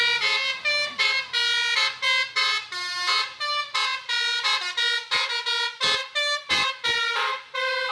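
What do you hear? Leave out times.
Bus telolet horn of the Basuri type playing a fast tune of short, stepping notes.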